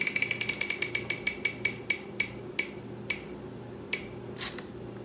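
Ticking of an on-screen prize wheel spinner played from a laptop: quick clicks, about ten a second, that slow and spread out as the wheel loses speed, the last ones half a second or more apart around four seconds in.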